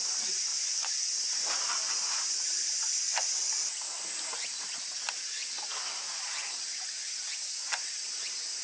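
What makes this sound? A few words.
insects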